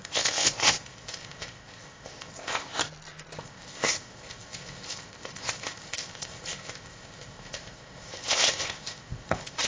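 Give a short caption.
A cardboard trading-card hanger box being opened and handled by hand: scattered clicks and taps of cardboard, with a few denser spells of crinkling and rustling.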